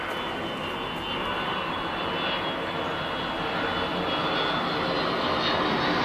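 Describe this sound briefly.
Jet aircraft passing overhead: a steady rushing drone that grows slowly louder, with a faint high whine over it.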